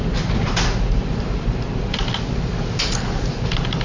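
A handful of separate, irregularly spaced clicks from a computer keyboard and mouse.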